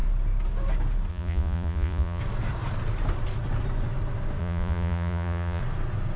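Mack Anthem semi truck's diesel engine running at low speed, heard from inside the cab as a steady low drone while the truck creeps through a turn.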